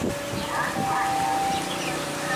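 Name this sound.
crossing alarm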